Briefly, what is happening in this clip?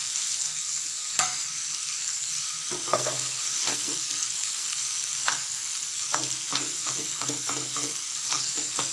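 Vegetables (capsicum, beans, carrot and onion) sizzling steadily as they stir-fry in oil in a frying pan, with the scrape and clink of a metal slotted spoon against the pan at irregular moments.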